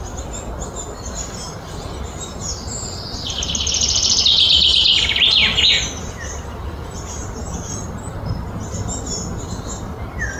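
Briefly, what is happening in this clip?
Birds chirping outdoors with short, falling calls.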